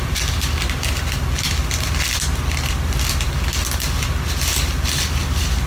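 A small paper packet rustling and crinkling in the hands, a run of irregular small crackles, over a steady low hum.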